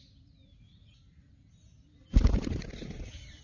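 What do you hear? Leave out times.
Rose-ringed parakeet calls.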